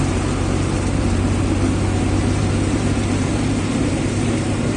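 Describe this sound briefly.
Bus diesel engine heard from the driver's cab while driving, its note rising and falling several times with brief drops in level.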